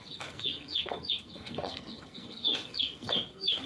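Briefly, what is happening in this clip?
Chickens clucking and calling, with quick runs of short, high chirps repeated again and again, over scattered rustles and light knocks.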